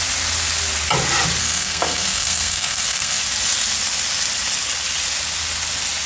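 Chicken thighs sizzling steadily on a Blackstone gas griddle's steel plate, with a metal spatula clanking and scraping against the griddle as the chicken is lifted and checked: a sharp clank about a second in, a lighter knock a second later, and a short scrape near the end.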